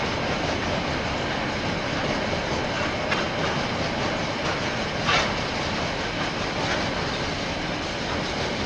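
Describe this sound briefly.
KiwiRail freight train of container wagons rolling past.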